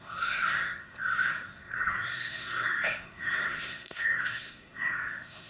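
A crow cawing over and over, about eight harsh caws evenly spaced, with one sharp click about four seconds in.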